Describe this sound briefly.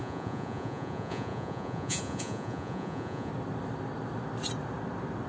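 Metal lathe running steadily.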